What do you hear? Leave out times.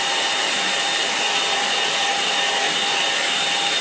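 Handheld hair dryer running steadily over a wet watercolour painting: a loud, even rush of air with a few thin steady whining tones on top. It is drying the freshly laid sky wash.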